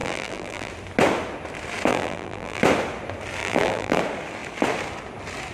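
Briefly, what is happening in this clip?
Aerial fireworks bursting overhead: a run of about nine sharp bangs at uneven intervals, some close together, each trailing off in an echo.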